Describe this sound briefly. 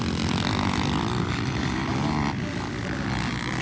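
Motocross dirt bike engines racing on the track, revving up and down as the bikes pass.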